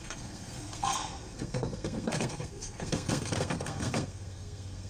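A quick run of sharp plastic clicks and knocks, lasting about two and a half seconds from near the middle, as plastic parts of a Panasonic split AC indoor unit are handled and fitted together.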